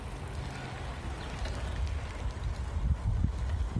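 Steady rushing noise of riding a bicycle along a tarmac path: wind across the microphone with tyre noise. Low buffeting from the wind grows stronger in the last second or so.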